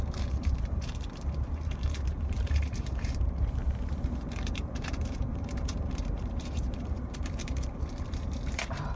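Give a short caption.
Steady low rumble of a car's interior, with scattered clicks and rustles from hands unpacking and turning a puzzle cube.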